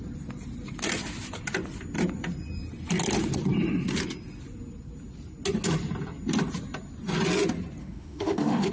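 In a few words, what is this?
wire bending machine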